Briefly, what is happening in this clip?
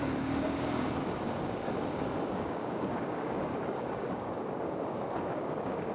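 Steady rush of wind over the microphone on a moving motorcycle, with engine and road noise underneath, holding an even level throughout.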